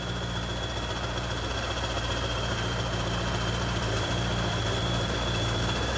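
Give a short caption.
Scania R580's 16-litre V8 diesel idling steadily through its twin exhaust tailpipes.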